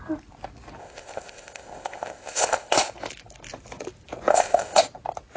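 Thin clear plastic crinkling and crackling as it is peeled off a new speed cube, in scattered small bursts with a few sharper cracks about three and five seconds in.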